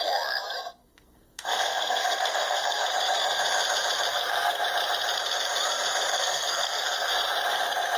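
Sound clip from the movie played through the built-in speaker of a NECA ED-209 figure: the end of a sound in the first second, a short silence, then a long unbroken burst of rapid machine-gun fire.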